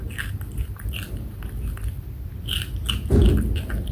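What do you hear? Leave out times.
Baby monkey biting and chewing a raw cucumber: scattered small wet crunches.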